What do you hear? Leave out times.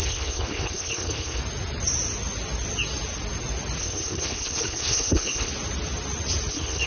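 Steady, unbroken high-pitched chorus of insects in the woods, with a few faint clicks scattered through it.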